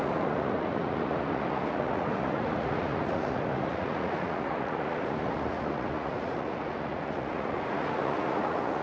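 Sea surf breaking and washing over a rocky jetty, a steady rushing noise with no pauses, with wind buffeting the microphone.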